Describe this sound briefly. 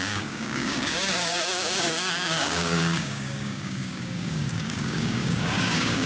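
Motocross bikes' engines revving up and falling back over and over as they ride the dirt track, more than one bike at a time.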